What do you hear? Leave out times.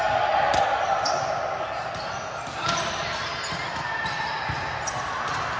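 Volleyballs being hit and bouncing on a hardwood gym floor, many sharp slaps scattered through the players' calls and chatter, all echoing in a large gym hall.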